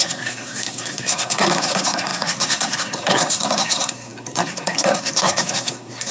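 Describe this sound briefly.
Scratchy rubbing and light metal clinks from an old rusty cast-iron bench vise being handled and worked by hand.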